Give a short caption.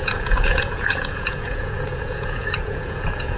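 Bicycle riding along with a steady rumble of rolling and wind.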